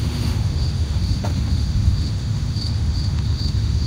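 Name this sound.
cricket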